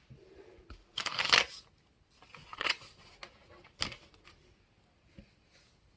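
Ironing paper rustling and crinkling as it is handled around a mini hobby iron, loudest about a second in, then a short knock as the iron is set back down on the paper about three and a half seconds in.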